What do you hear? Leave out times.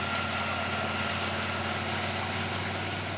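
Truck engine idling steadily at an even pitch.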